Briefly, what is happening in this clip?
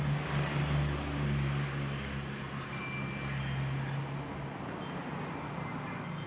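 Street traffic: motor vehicle engines running and passing.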